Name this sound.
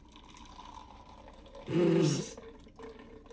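draining water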